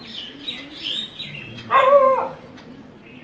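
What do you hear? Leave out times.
Birds calling.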